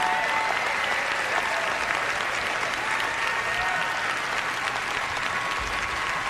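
Audience applauding steadily, with a few voices calling out over it.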